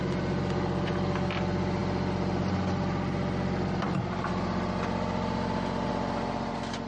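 Rainman watermaker's pressure unit running with a steady hum during the freshwater rinse, with one sharp click about three and a half seconds in; the hum fades out near the end.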